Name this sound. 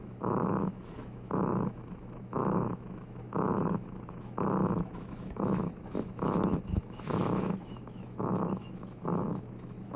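cat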